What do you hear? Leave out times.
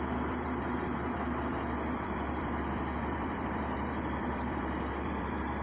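Diesel engines of heavy road-building machinery running steadily.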